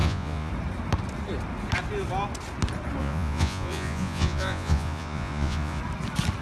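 A basketball being dribbled on a hard court: about ten sharp bounces, one roughly every second, with low voices in between.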